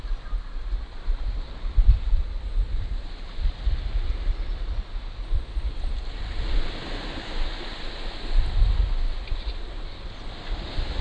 馬祖村, Nangan Township - sound of the waves
sound of the waves